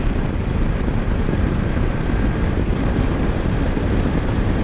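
A Honda ADV160 scooter's single-cylinder engine droning steadily under wind rush on the microphone while cruising at about 87 km/h.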